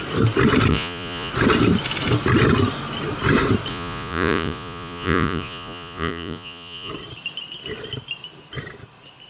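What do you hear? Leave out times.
Male lion roaring in a bout.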